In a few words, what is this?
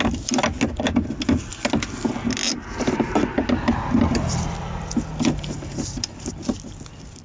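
screwdriver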